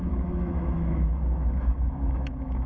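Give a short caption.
Wind buffeting and road noise from a bicycle riding along a road, picked up by a camera mounted on the bike.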